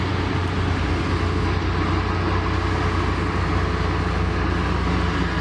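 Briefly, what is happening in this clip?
Jet airliner engines running steadily, a loud low hum under a wide rush of noise.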